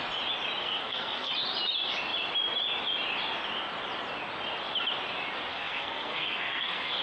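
Several small songbirds singing faintly, overlapping chirps and short phrases, a little louder about one and a half to two and a half seconds in, over a steady hiss.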